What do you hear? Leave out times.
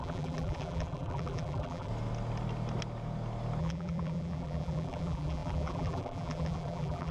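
Side-by-side UTV's engine running steadily under way, holding an even pitch, with scattered light ticks and rattles.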